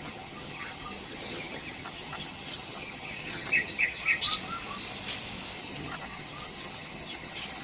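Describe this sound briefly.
Steady, high-pitched drone of a forest insect chorus.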